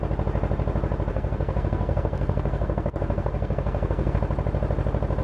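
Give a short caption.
An engine running steadily at a constant speed.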